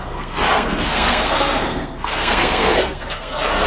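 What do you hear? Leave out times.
Concrete hand tools working wet concrete.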